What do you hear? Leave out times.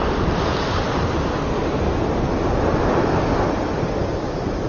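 Ocean surf washing and foaming around rocks at the shoreline.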